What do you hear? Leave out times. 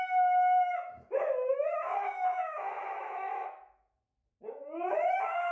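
Husky howling.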